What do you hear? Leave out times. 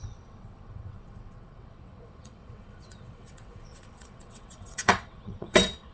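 Head of cauliflower being snapped apart by hand and cut on a bamboo cutting board: a series of sharp snaps and crackles.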